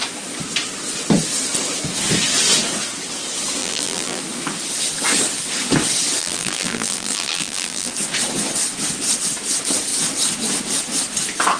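Hands rubbing and stroking bare skin in a back massage, with a couple of soft knocks in the first half. In the second half the rubbing becomes quick and even, about four strokes a second.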